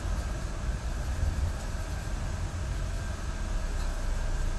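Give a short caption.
Bamboo tea whisk whisking matcha in a ceramic tea bowl, over the steady simmer of the iron tea kettle on the sunken hearth.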